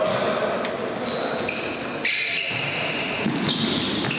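Futsal ball being kicked and bouncing on a wooden sports-hall floor, echoing in the hall, with a sharp knock about three and a half seconds in.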